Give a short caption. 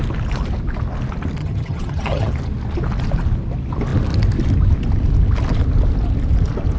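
Water lapping against a plastic kayak hull, with a low, uneven wind rumble on the microphone and a few light knocks.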